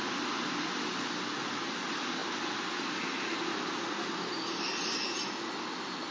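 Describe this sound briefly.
Steady background rumble of vehicle traffic.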